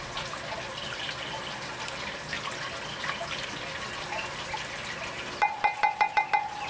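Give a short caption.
A plastic spoon slowly stirring lye solution in a glass Pyrex measuring cup, with faint liquid sounds and small clinks against the glass.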